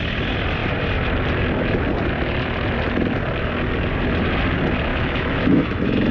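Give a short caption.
A vehicle running on the move, its engine noise mixed with a heavy, steady rush of wind on the microphone.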